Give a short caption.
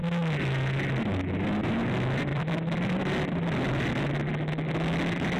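Suzuki RGV250 two-stroke V-twin race engine heard from a fairing-mounted camera.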